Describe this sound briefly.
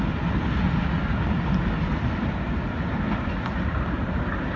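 Passenger train's coaches rolling away along the track: a steady low rumble that slowly fades as the train recedes.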